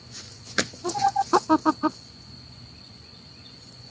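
Chicken clucking: a quick run of about eight short clucks starting about a second in and lasting about a second, just after a single sharp tick.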